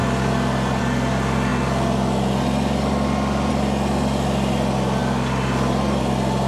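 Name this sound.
tractor engine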